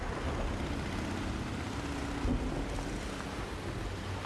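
Steady city traffic rumble from passing cars, with a short louder bump about two and a half seconds in.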